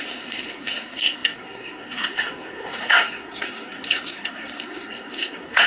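Scattered soft clicks, scrapes and rustles of trading cards and their sleeves being handled, with a sharper snap about three seconds in and two louder ones near the end.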